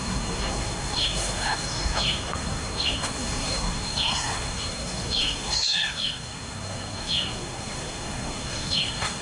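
Very young kittens mewing: short high-pitched cries about once a second, with one louder, wavering cry about five and a half seconds in.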